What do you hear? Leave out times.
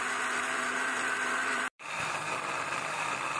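Electric blender grinding dry eggshells into powder.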